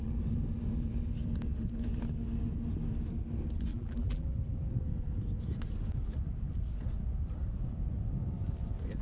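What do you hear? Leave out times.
Engines of a pack of racing quad bikes running hard on a sand beach course, a continuous engine drone.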